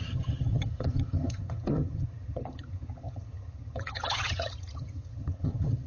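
Lake water splashing as a caught fish is lowered by hand into the water and released, with a short, loud splash about four seconds in. A few sharp knocks come in the first two seconds.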